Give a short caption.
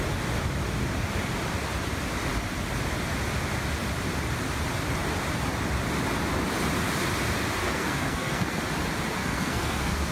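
Ocean surf crashing and surging over rocks, a continuous rush of churning white water, with wind buffeting the microphone.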